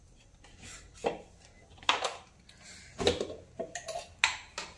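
Steel spoon clinking and scraping against a stainless-steel mixer-grinder jar, several sharp clinks about a second apart.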